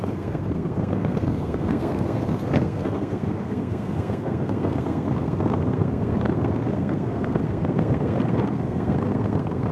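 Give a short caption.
Wind buffeting the microphone of a moving motorcycle, with engine and road noise underneath.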